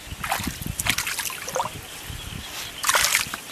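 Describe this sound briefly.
Hands working in shallow river water, with small sloshes and trickles as a hook line is set, over a low wind rumble on the microphone.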